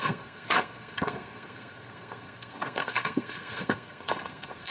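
Playbills being handled and sorted: a scatter of light taps, clicks and paper rustles.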